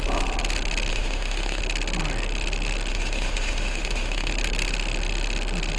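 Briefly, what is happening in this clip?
Steady low rumble of a 2018 Jeep Wrangler JL Unlimited Rubicon's running engine, heard from inside the cabin as the Jeep slowly slides on snow that the driver cannot stop.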